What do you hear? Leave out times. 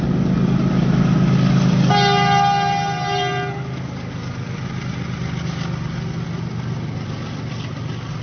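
Diesel freight locomotive passing close by, its engine a steady low drone that swells as it nears.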